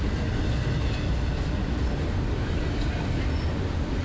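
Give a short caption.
BNSF intermodal freight train's double-stack well cars rolling past: a steady, loud rumble of steel wheels on rail with some clatter.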